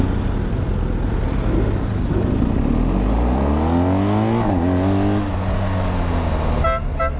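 BMW GS motorcycle engine pulling away and accelerating, its pitch rising for a couple of seconds, then dropping at an upshift about four and a half seconds in and running on steadily. Two short horn beeps near the end.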